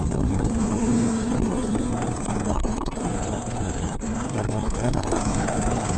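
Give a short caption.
Rotax 125 two-stroke kart engine running hard, heard onboard over wind noise. The revs dip briefly a couple of times.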